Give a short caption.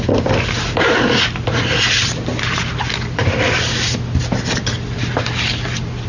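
Hands and a plastic card rubbing and scraping over glued fabric and paper on a tabletop, with irregular clicks and knocks as the piece is handled and turned over.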